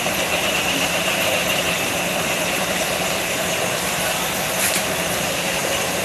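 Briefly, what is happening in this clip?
Steady machine hum with a constant low drone, broken by a few faint clicks.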